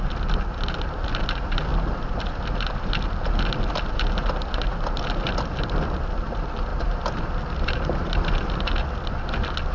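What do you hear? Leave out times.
Toyota Tundra pickup driving on a rough gravel dirt road, heard from inside the cab: a steady low rumble of tyres and engine.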